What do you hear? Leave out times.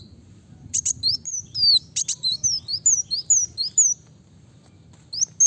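Sunbird (kolibri daun) singing.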